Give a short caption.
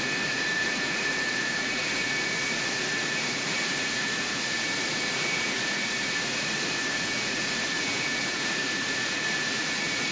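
F-104 Starfighter's J79 turbojet running at ground idle: a steady, loud jet whine with high whistling tones over a wide rushing hiss, echoing inside a concrete aircraft shelter.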